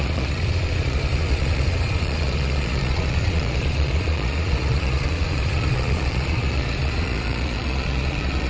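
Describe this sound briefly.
Ghazi tractor's diesel engine running steadily under heavy load as it pulls an overloaded sugarcane trolley, heavy enough that the front wheels rise off the ground.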